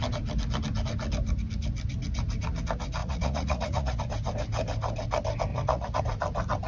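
A cotton swab scrubbing back and forth on the canvas of an oil painting, a faint, fast, even run of rubbing strokes that stops near the end, as smoke grime is worked off the paint.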